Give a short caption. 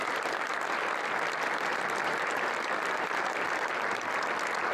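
Audience applauding, a dense clapping that starts suddenly and holds steady.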